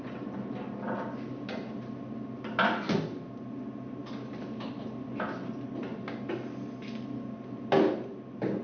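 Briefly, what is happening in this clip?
Irregular sharp knocks and clanks of hand work on pipes and fittings.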